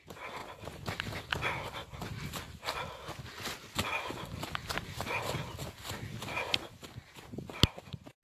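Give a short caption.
A trail runner's footsteps on a dirt path.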